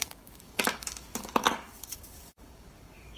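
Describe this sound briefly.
Snap-off utility knife blade cutting and shaving hard bar soap: a series of crisp, crackling cuts and scrapes as curls and flakes break off, some sharp and loud, with short pauses between strokes.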